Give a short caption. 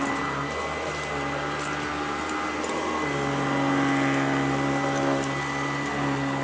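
Sanitaire SC899 commercial upright vacuum running steadily on a doormat.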